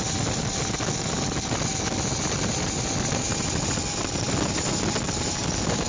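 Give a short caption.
Kerosene-burning gas turbine of a Rover Jet 1 recreation running at speed, a high thin whine over a heavy rush of wind in the open cockpit.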